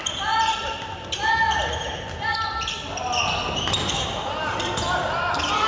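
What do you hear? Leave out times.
Basketball game in a gymnasium: the ball dribbling on the hardwood court, mixed with players' and bench shouts that echo in the large hall.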